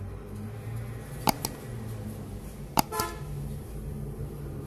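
Steady low background rumble, broken by two sharp clicks about a second and a half apart, each followed at once by a fainter second click; a short ringing tone trails the second pair.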